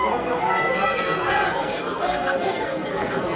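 Crowd of spectators chattering, many voices talking over one another at once, with no single voice clear.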